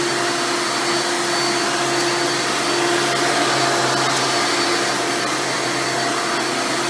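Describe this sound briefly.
Hoover Dirt Finder Legacy upright vacuum running over carpet: a steady motor hum with a constant whine.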